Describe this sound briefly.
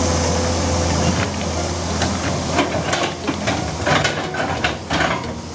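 Komatsu PC200 hydraulic excavator's diesel engine running steadily.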